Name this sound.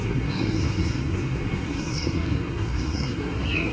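bird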